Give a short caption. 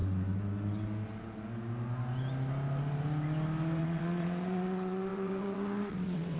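Hyundai Excel rally car engine at full throttle.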